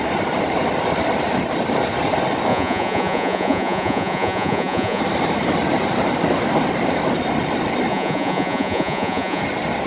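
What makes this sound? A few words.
freight train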